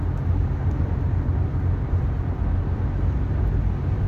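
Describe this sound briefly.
Car driving on a freeway: steady low road and engine rumble.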